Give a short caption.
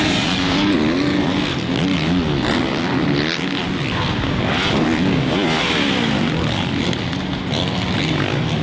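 Several supercross dirt bikes running on the track at once, engines revving up and down without a break as the riders go through gears and throttle in and out.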